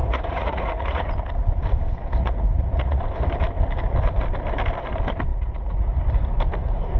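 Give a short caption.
Skateboard wheels rolling on an asphalt path: a continuous rumble, with scattered sharp clicks and knocks as the wheels cross cracks and rough patches.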